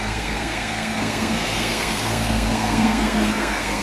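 Steady hiss of rain on a city street, with a low steady hum of road traffic and rumble beneath it.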